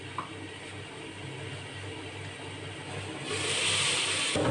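A steady low mechanical hum runs throughout. About three and a half seconds in, a loud sizzling hiss rises for about a second as the glass lid comes off the pot of frying onions, tomatoes and chicken, then a short clatter near the end.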